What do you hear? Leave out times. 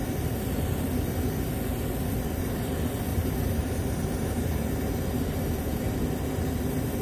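Steady, unchanging rumble with a hiss over it, from equipment running and a brazing torch burning at the copper filter-drier joint.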